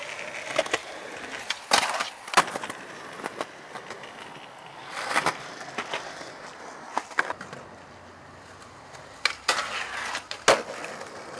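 Skateboard wheels rolling on pavement, with a series of sharp clacks from the tail popping and the board landing, spread through the whole stretch, plus a few short scraping stretches of the board grinding on a rail and ledge.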